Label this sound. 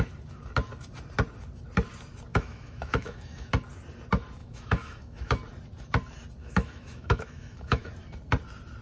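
basketball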